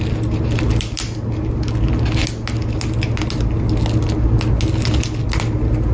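A small clear plastic sachet of loose-leaf tea crinkling between the fingers as it is turned, in scattered crackles and clicks over a steady low hum.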